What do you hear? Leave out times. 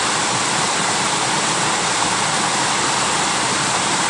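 Rushing water from a waterfall and the rocky stream below it: a steady rush of water.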